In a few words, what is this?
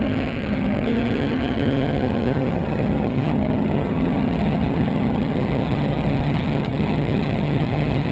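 car engine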